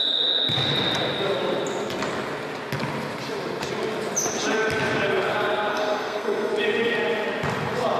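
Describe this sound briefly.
Futsal game in an echoing sports hall: players shouting and calling to each other, with the ball being kicked and bouncing on the court floor.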